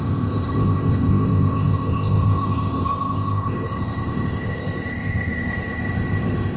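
Double-stack intermodal well cars rolling past at close range: a steady rumble of wheels on rail with a high, steady wheel squeal. One squeal tone fades about four and a half seconds in, and a higher one rings for a second or two after it.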